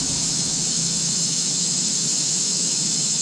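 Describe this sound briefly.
Steady high-pitched hiss with no distinct knocks or work sounds.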